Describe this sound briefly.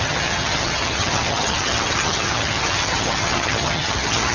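Steady rain falling on the flooded ground, an even hiss that never lets up, with low rumbles now and then.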